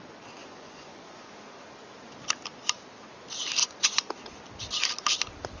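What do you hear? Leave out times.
Small metallic clicks and rattles from a Ruger Wrangler .22 single-action revolver. Its cylinder is turned by hand at the open loading gate while the ejector rod pushes out the spent .22 LR cases. The clicks come in short clusters.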